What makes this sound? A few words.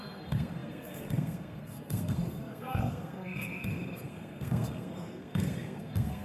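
basketball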